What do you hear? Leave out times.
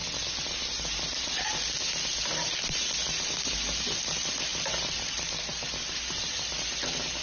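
Pastéis frying in shallow hot oil in a pan.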